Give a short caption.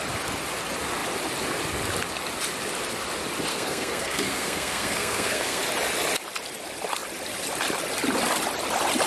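A steady rushing noise with wind on the microphone.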